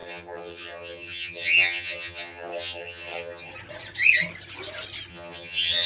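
Sparrows chirping: three louder chirps a couple of seconds apart among fainter calls, over a low steady hum.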